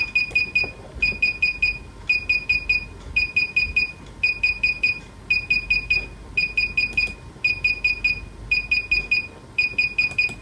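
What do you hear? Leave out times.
DJI Inspire 1 remote controller beeping while its firmware installs.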